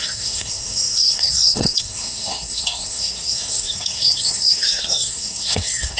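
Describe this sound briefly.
Steady insect hum with repeated pulsed trills and short bird chirps, over sharp clicks and smacks of eating with the hands.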